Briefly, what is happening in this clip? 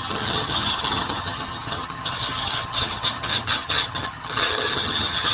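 Wood lathe running with a steady low motor hum while a hand-held chisel cuts the spinning wood blank, a continuous scraping rasp as shavings come off. The cutting noise drops away briefly a couple of times.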